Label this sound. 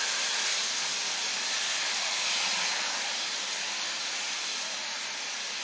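steam locomotive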